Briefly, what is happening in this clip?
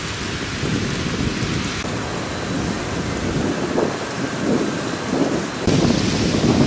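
Wind buffeting a camcorder microphone outdoors.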